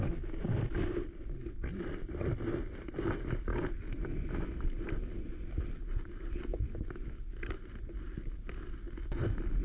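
Muffled underwater sound from a camera in shallow seawater: a steady low rumble of moving water, scattered with irregular clicks and knocks. It cuts in suddenly just after the start.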